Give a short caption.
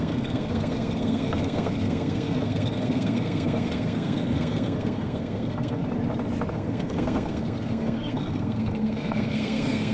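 Lorry's diesel engine running steadily while cruising on the highway, a constant low drone with road noise, heard from inside the cab.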